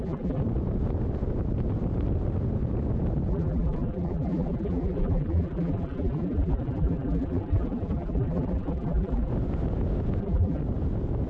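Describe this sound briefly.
Steady wind rush and tyre noise from a car driving at highway speed, with wind buffeting the microphone.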